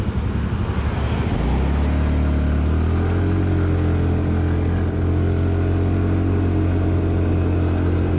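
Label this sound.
scooter engine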